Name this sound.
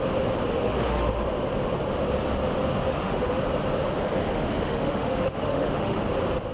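vehicle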